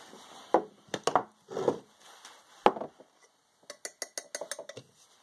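Hard plastic PVC pipe fittings knocking and clattering on a wooden workbench as they are picked up and set down, with one sharper click about three seconds in. Near the end comes a quick run of small clicks and scrapes as the metal cap of a can of PVC cement is unscrewed.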